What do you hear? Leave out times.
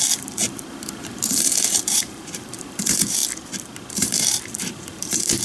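Small knife slicing a small onion on a wooden cutting board: a crisp crunch as the blade goes through.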